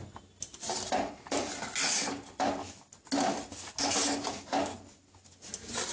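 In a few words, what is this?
spoon in pot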